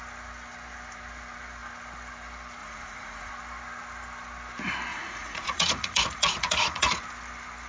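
Steady background hum with a faint hiss; then, from about five seconds in, a quick run of sharp clicks and sloshes for about two seconds as a pH pen is stirred around in a plastic cup of water to agitate the solution.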